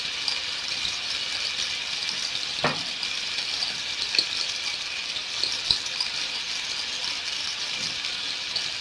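Tomato and potato slices sizzling in hot olive oil in a frying pan: a steady hiss with small crackles. A few faint taps as potato slices are laid into the pan.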